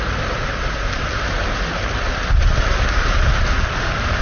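Rain falling on the wet steel top of a camp wood stove and the ground around it: a steady hiss with a few faint drop ticks. A low bump about two and a half seconds in.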